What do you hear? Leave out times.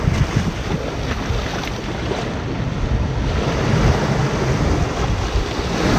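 Small sea waves breaking on a sandy shore and washing against a rock breakwater.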